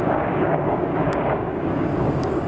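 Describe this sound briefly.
Air tankers flying low overhead.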